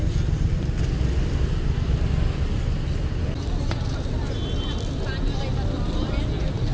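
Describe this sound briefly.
Street traffic at a busy crossing: cars pass close by with a steady low rumble, while people around them talk.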